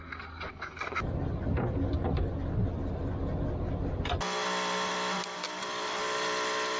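Rustling and handling noise, then from a sudden change about two-thirds through, a steady mechanical drone with many even tones, broken by a few sharp clicks.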